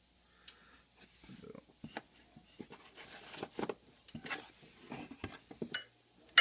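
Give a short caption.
Handling noise of a TIG torch and its hose being moved about and lifted out of a cardboard box.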